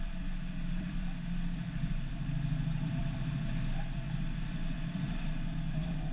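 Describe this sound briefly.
Turbocharged Cummins NH-180 inline-six diesel of an International F-210D dump truck running steadily under way, heard from inside the cab.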